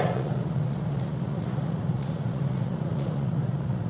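Welding machine running with a steady low hum, a noisy hiss over it and a few faint crackles, while arc welding goes on.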